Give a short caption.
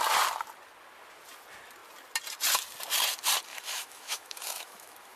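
Leafy brush rustling and scraping against the camera as someone pushes through it on foot, with scattered sharp clicks and knocks.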